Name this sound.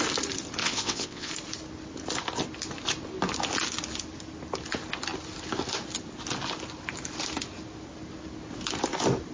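chips in slime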